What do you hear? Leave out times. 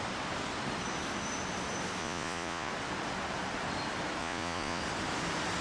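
Steady city street traffic noise, with cars and a bus passing.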